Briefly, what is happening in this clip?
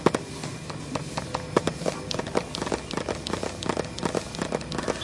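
Fingertips and nails tapping and scratching on the lid of a pencil box.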